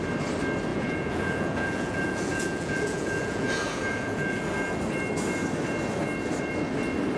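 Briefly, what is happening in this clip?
Covered hopper cars of a freight train rolling past at close range: a steady rumble of wheels on rail with occasional clacks at rail joints, and a steady high squeal over it that fades and returns.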